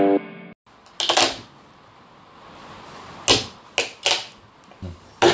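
Mallet striking a steel chisel to break out the waste between saw kerfs in an oak slab, cutting a channel. A few scattered knocks give way to a steady run of sharp blows, about three a second, from about four and a half seconds in.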